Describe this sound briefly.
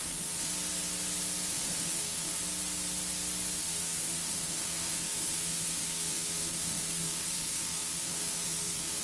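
Steady electrical hum, several steady tones stacked together, under a loud, even hiss. Nothing else is heard.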